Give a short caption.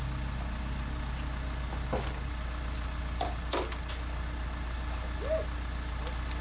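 Heavy truck's diesel engine running steadily under load as a crane holds a framed wall, with occasional sharp knocks from work on the framing.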